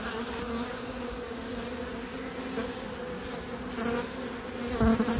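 Buckfast honeybee colony buzzing in an opened hive, a steady low hum. The colony is disturbed by the frames being lifted out. The hum swells louder about four and a half seconds in, with a couple of low knocks.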